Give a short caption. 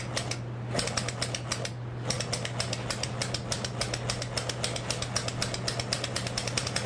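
Lego Technic pneumatic flat-twin boxer engine with small cylinders, its pistons, valve and plastic parts clattering.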